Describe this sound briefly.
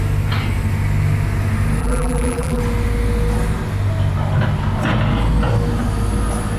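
Traffic noise: a heavy vehicle's engine running steadily, with a few short hisses.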